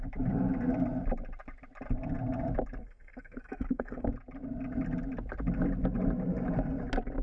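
Pool leaf-skimmer net and pole pushed through the water, heard underwater: muffled water movement with an uneven low hum and scattered knocks.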